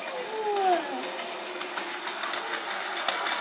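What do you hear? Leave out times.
A battery-powered toy train running on plastic track: a small electric motor whirring.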